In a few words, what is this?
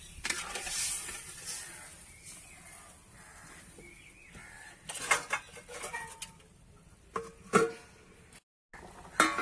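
frying pan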